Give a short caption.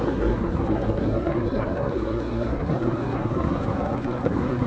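Exhaust note of a 2014 Fiat 500L's 1.4-litre turbocharged four-cylinder, recorded right at the tailpipe while driving at a fairly steady engine speed, with wind rushing over the microphone.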